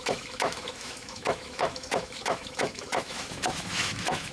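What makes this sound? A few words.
chopping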